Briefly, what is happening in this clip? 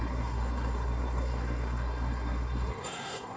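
Heavy machinery engine running.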